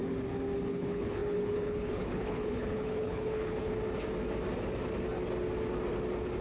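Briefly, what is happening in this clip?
Bombardier Innovia APM 256 rubber-tyred people-mover train running at speed, heard from inside the front car.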